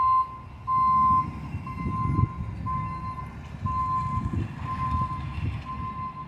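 A truck's back-up alarm beeping at about one beep a second, the first two beeps loudest, over the low rumble of a truck engine.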